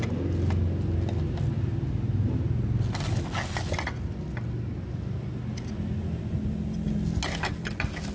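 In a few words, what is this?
packaging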